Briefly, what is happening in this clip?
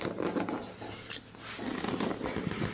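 Hands handling and opening a cardboard smartphone box.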